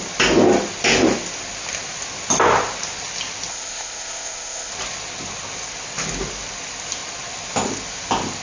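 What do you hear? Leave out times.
Frappe pastry frying in a pan of hot oil with a steady sizzle.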